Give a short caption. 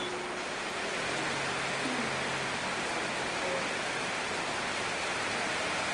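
Heavy rain pouring steadily, an even, unbroken hiss, with a faint hum from an electric multiple-unit train moving through the station.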